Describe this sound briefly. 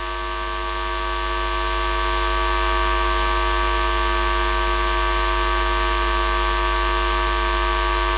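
Steady electrical mains hum and buzz, a stack of even tones over a deep low drone.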